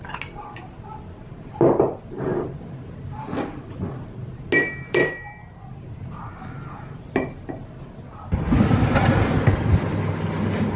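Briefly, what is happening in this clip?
A spoon clinks against a ceramic cup while stirring syrup and water, with two bright ringing clinks.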